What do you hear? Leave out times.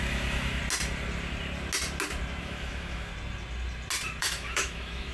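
Mallet striking the handle of a wood chisel cutting into a teak root: about ten sharp knocks, some single and some in quick pairs.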